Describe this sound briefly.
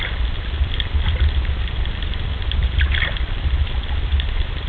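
Underwater ambience heard through an action camera's waterproof housing: a steady muffled low rumble with scattered small clicks and crackles, and a few sharper clicks.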